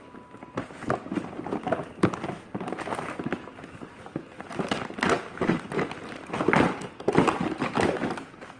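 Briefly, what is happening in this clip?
Rustling and crinkling of items being rummaged through and handled close to the microphone, coming in irregular bursts.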